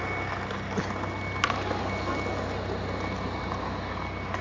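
Street noise: a thin, steady high-pitched tone that cuts out twice and comes back, over a low steady hum. One sharp clack about one and a half seconds in.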